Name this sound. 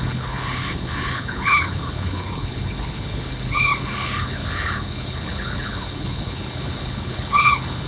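kookaburra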